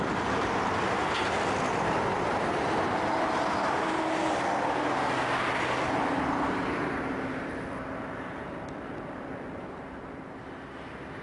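Airbus A320's twin jet engines at takeoff thrust, loud and steady as the airliner begins its takeoff roll, then fading from about halfway as it accelerates away.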